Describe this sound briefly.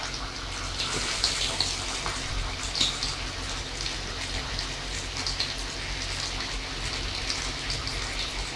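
Croquettes shallow-frying in hot oil in a frying pan: a steady sizzle full of small crackles.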